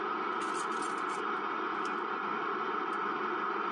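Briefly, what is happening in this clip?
Steady static hiss from a CB radio's speaker between transmissions, with no voice on the channel.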